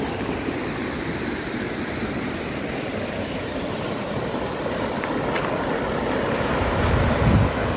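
Water rushing steadily down a weir's stepped cascade, with a brief low rumble about six and a half seconds in.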